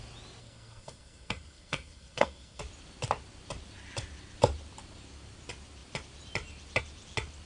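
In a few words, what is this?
wood chopping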